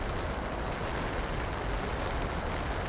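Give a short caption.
Steady, loud rushing roar of wind buffeting the onboard camera's microphone on an RC model aircraft in flight, heavy at the low end and unchanging throughout.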